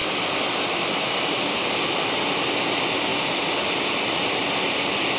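Pressure washer spraying through a Ridge Washer 40-degree 4.0 fan nozzle: a steady, even hiss of high-pressure water spray.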